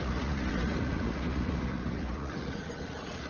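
Fast-flowing floodwater rushing along a street in heavy rain: a steady, loud rush of noise.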